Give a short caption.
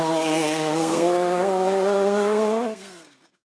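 Ralt RT36 single-seater race car's engine at high revs under hard acceleration.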